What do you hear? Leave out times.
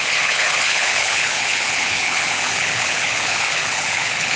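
Ground cumin-and-chilli paste sizzling steadily in hot oil in a wok, frying with whole spices.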